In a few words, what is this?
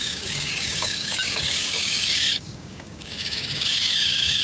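RC car motor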